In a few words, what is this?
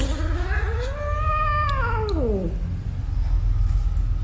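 cat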